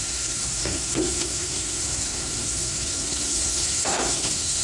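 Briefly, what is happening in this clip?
Seasoned pork cutlets and oiled vegetables sizzling on a hot grill: a steady hiss.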